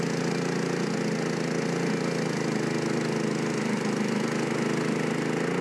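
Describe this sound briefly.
Portable band sawmill running steadily, its gas engine humming under the hiss of the band blade cutting through a log.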